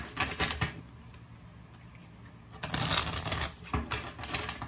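A deck of tarot cards being shuffled by hand: a rapid fluttering of cards at the start, a short quieter pause, then a second, louder burst of shuffling about three seconds in that trails off in scattered clicks.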